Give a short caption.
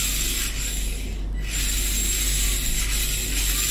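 Small electric motor and gears of a Kyosho Mini-Z Overland chassis spinning with the throttle held, as a high-pitched hissing whir.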